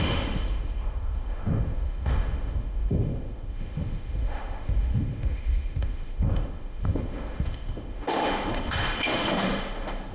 Düsseldorf, tanzhaus nrw, small stage, setup
Inside the tanzhaus nrw on the small stage. The sound of a movable, motor driven platform on the small stage while a stage set up.
soundmap nrw - social ambiences and topographic field recordings